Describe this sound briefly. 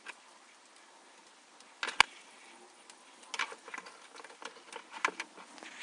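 Irregular light clicks and rattles of small parts of an HO-scale model train set being handled and fitted together.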